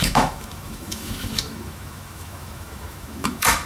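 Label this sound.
slime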